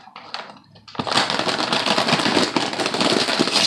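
Crinkly chip bag being handled and opened: a few short crinkles at first, then dense, steady crackling and rustling from about a second in.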